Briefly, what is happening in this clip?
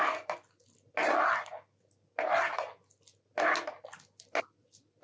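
Metal spoon scraping chopped coriander out of a metal bowl into a pot.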